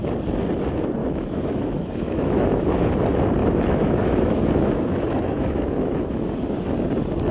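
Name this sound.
wind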